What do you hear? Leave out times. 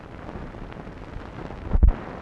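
Hiss and crackle from the blank tail of an old film print's soundtrack.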